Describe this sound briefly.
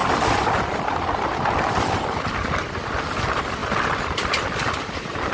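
Steady running noise of a passenger train in motion, heard from on board.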